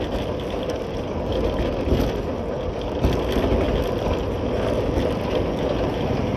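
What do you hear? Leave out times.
Motorcycle engine running as the bike is ridden.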